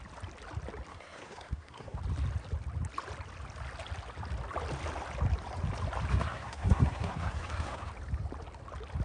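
Lake water lapping and sloshing on a rocky shore right by the microphone, with the splashing of a person swimming, over an uneven low rumble. It cuts off suddenly near the end.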